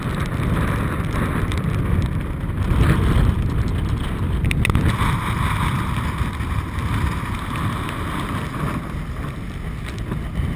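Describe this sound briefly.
Wind rushing over the microphone and choppy water splashing close by, a steady noisy rumble.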